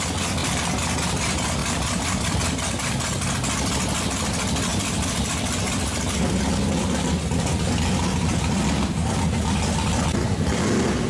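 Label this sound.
race car engine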